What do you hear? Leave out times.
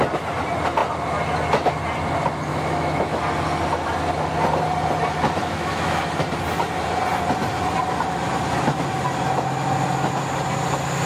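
KiHa 40 diesel railcar running at speed, heard from inside the car: a steady diesel engine drone with the clickety-clack of the wheels over the rail joints.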